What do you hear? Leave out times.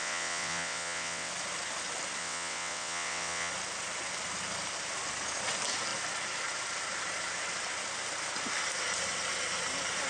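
Off-road Land Rover Defender's engine running steadily at low revs as the 4x4 crawls over a rock step in a stream, over the steady rush of the creek's water.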